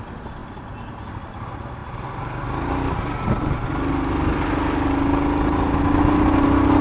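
Motorcycle on the move, engine running with a low rumble of wind and road. From about three seconds in a steady engine drone grows louder and rises slightly in pitch as the bike draws alongside a tractor.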